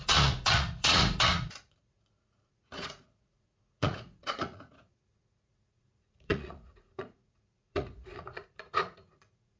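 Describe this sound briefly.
Hammer blows on steel over an anvil, bending a small steel bracket tab over the anvil horn. Faint scraping and handling of the metal part come first.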